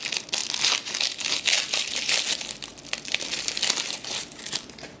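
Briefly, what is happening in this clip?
A Topps basketball card pack being torn open by hand: a few light clicks and taps of handling.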